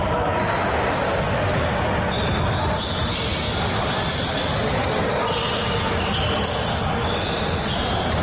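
A basketball dribbled on a hardwood gym floor, with players' voices and short high squeaks echoing through a large hall.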